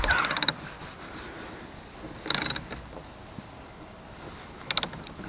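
Short bursts of rapid metallic clicking, three times, then a single sharp click near the end, from hands-on work under the open hood of a Jeep TJ.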